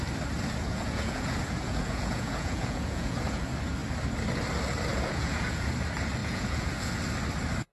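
Steady rushing noise of a large building fire scene at night, with fire engines standing by. It cuts off suddenly about seven and a half seconds in.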